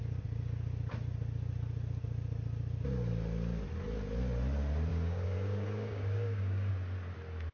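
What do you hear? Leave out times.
Mitsubishi Lancer Evolution's turbocharged four-cylinder engine idling steadily through its exhaust.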